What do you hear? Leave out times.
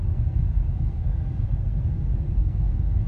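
Steady low rumble of a car driving on a gravel road, tyre and road noise with the engine underneath, heard from inside the cabin.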